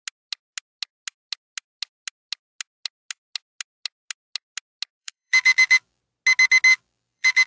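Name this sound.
clock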